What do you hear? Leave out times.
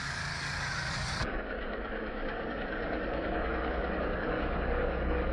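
Pickup truck's engine running under throttle as it drives through snow, getting louder as it comes closer.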